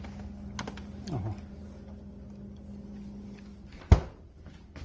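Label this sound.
refrigerator door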